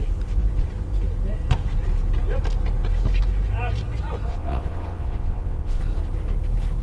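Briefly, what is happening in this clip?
Outdoor ambience of an amateur football match: faint, distant shouts and calls from the players over a steady low rumble, with a few scattered knocks.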